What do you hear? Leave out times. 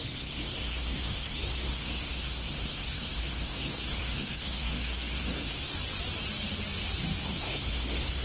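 Steady high hiss, with faint scattered soft sounds of a small dog chewing a meat-wrapped jerky treat.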